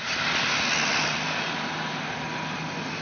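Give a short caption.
Steady engine and machinery noise of corn-harvest equipment, a combine harvester working the field and a tractor pulling a grain cart.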